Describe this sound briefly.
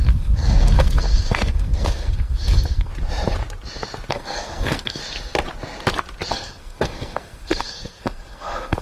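Footsteps on loose rock and the clatter of a carried mountain bike during a hike-a-bike climb, with many irregular sharp knocks.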